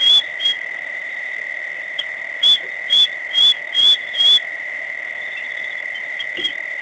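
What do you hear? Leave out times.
Night chorus at a waterhole: a steady high-pitched insect drone.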